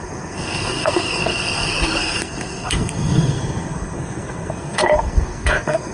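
Gas hissing from a burner screwed onto a small portable LPG cylinder, with two sharp clicks as it is lit. A few seconds later come several metal clanks as a pan is set on the burner's grate.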